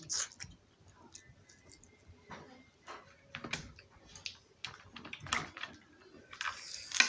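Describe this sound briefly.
Snow crab shells cracking and snapping as the legs are broken open by hand, in irregular sharp cracks. There are short bursts of chewing and slurping as the meat is eaten.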